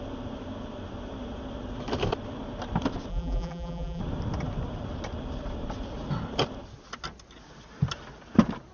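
Steady road and engine hum of a car driving, heard from inside the cabin, which drops away about six and a half seconds in as the car comes to a stop. It is followed by several sharp knocks and clicks near the end.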